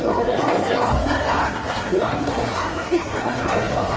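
Several people chattering, their voices overlapping with no clear words.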